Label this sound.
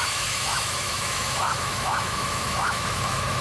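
freight train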